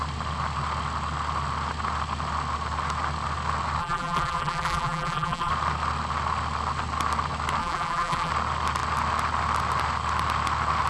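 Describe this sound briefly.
Quad bike (ATV) engine running quietly.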